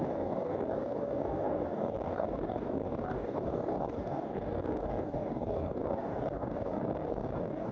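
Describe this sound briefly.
Steady loud rush of wind and engine noise at the open paratroop door of a military transport aircraft in flight, with a faint high steady whine over it.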